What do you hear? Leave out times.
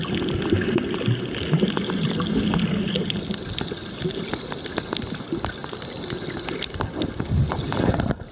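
Underwater noise picked up by a snorkeler's camera: a continuous rushing and sloshing of water, full of small crackling clicks, with a steady high whine.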